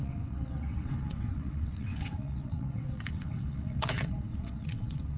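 Shell of a big cooked shrimp being peeled off by hand, giving a few short crackling clicks, the sharpest about four seconds in, over a steady low rumble.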